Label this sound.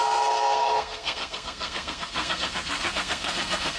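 steam locomotive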